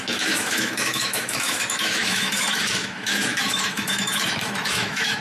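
Glass marbles rolling down wavy grooved wooden marble-run tracks, several at once: a steady rolling rattle with many small clicks as they swing through the curves.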